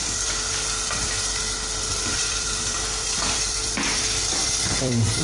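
Steady sizzling hiss of food frying in a closed grill pan on a gas stove, with a faint steady hum under it and one sharp click about four seconds in.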